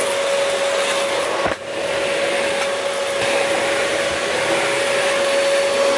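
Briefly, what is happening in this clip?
Canister vacuum cleaner running steadily with a constant motor whine as its floor nozzle is pushed over the floor.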